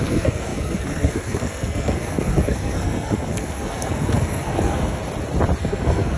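Wind buffeting the microphone in uneven gusts over the rush of water and wake foaming along a sailboat's hull as it sails through choppy open sea.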